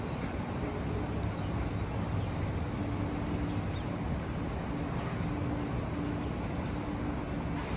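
Steady low rumble of street traffic, with a faint hum that comes and goes.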